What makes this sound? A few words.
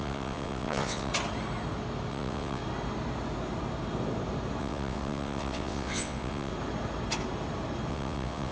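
factory machinery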